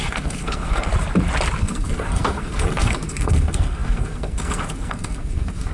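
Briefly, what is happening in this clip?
Knocks and thumps of a fishing net being hauled by hand into a wooden outrigger boat, over a steady low rumble.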